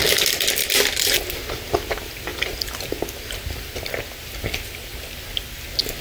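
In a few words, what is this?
plastic packaging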